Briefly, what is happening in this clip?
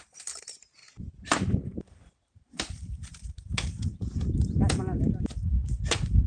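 Axe chopping into a tree stump or root.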